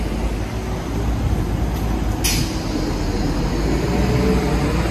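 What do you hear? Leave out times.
A heavy vehicle's engine rumble growing louder as it approaches on the street.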